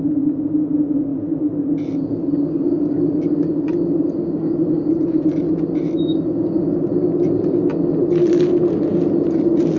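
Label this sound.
drone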